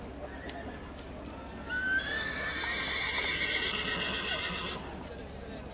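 A horse neighing: one long whinny of about three seconds, starting about two seconds in.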